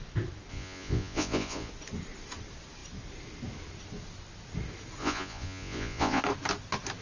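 Handling noise: a few light clicks about a second in, then a quick cluster of knocks and crinkles near the end as an empty plastic PET bottle is grabbed and handled, over a faint steady low hum.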